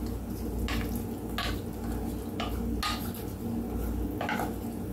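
A handful of short, faint knocks and scrapes of a wooden spoon against a glass baking dish as canned chicken is scooped and stirred into mixed vegetables. The strongest knock comes about three seconds in.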